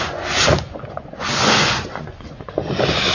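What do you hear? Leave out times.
Gear being handled and packed into a pickup truck bed at the open tailgate: a series of separate rustling and scraping noises from bags and fabric.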